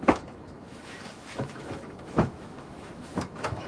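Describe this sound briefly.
Bedding being handled on a wooden bed or platform: a series of knocks and thuds of wood.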